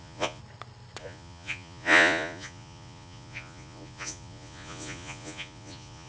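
Baby's mouth and voice sounds: a short high squeal with a wavering pitch just after the start, a loud breathy burst about two seconds in, and scattered small lip smacks and clicks.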